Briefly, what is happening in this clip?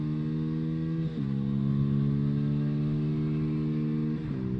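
Beta RR 125 four-stroke single-cylinder engine running loud with an open exhaust (no dB killer) under riding load. The engine note holds high and climbs slowly.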